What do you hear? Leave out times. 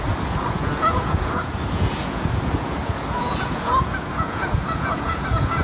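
A flock of Canada geese honking, many birds calling over one another.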